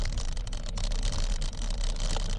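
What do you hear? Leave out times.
Wind buffeting an action-camera microphone while mountain biking, a loud steady rumble with many small clicks and rattles of the bike over rough ground.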